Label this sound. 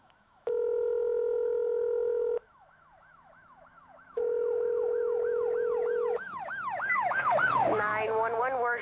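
telephone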